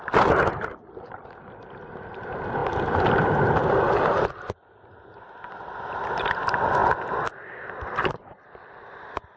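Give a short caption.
Shallow beach surf heard through a waterproof camera dipped in and out of the water: muffled underwater gurgling and sloshing alternating with splashing breaking waves.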